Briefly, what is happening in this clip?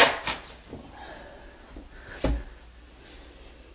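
Steel trowel scraping and spreading wet mortar over a wooden subfloor, laying the mortar bed for a drop-in tub, in irregular strokes with a few louder scrapes.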